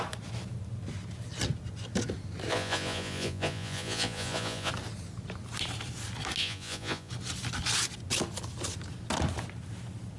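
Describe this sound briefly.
A plastic Blu-ray case and its paper insert being handled: scattered clicks and taps.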